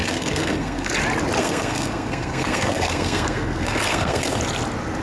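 Kayak paddle strokes in calm river water: a dip and splash from the paddle blades every second or so, over a low steady rumble.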